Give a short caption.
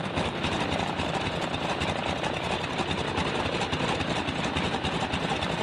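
Stinson L-1's Lycoming R-680 nine-cylinder radial engine running steadily with its propeller turning, during a test run with the magneto outputs crossed between the two distributors to trace a dead ignition side.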